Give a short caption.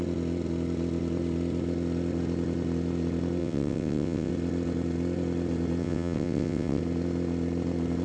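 Pro Street drag motorcycles racing down the strip: the engine note steps through upshifts and fades away. After a cut, a bike's engine is held at a steady high rev at the starting line.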